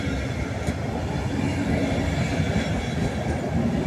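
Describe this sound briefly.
Siemens Vectron electric locomotive hauling a passenger train past.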